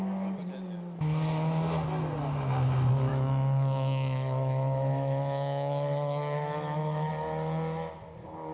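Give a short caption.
Rally car engine at high revs, accelerating hard through a bend and changing gear, its note climbing and dropping at each shift, with several abrupt jumps in the sound.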